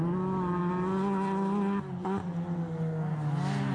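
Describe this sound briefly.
Autocross Lada saloon's four-cylinder engine run hard, its pitch climbing and dropping again and again as it is shifted through the gears and lifted for the corners.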